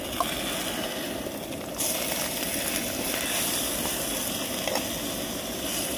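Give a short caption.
A large steak with onions sizzling steadily in a frying pan, with occasional light clicks as food is handled in the pan.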